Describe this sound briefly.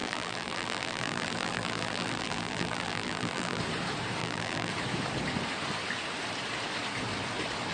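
Typhoon wind and heavy rain: a steady rush of driving rain and wind.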